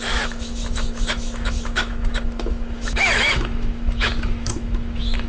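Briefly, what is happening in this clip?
Bolts being fastened onto a spot welder's cable terminals.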